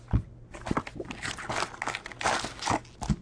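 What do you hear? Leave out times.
Cardboard hobby box of Upper Deck 2020-21 Series Two hockey cards being opened and its packs handled, with scattered rustles and clicks.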